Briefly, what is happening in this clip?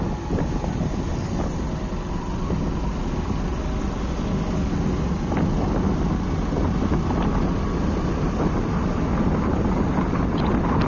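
Wind rushing over the microphone, with engine and road noise, from a moving motorcycle. It is loud and steady.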